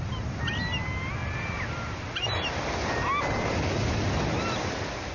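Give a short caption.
Gulls calling over the steady rush of breaking surf.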